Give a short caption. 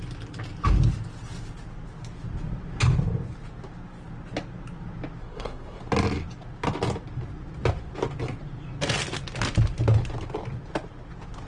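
Crinkling of a plastic salad-kit bag as it is handled and cut open with scissors.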